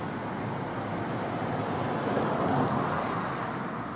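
Street traffic noise, a steady rush of passing cars that swells a little around the middle and then eases off.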